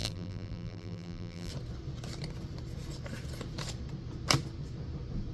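Pokémon trading cards handled by hand: short flicks and slides as cards are peeled off the stack one after another and set down, with a sharper snap about four seconds in.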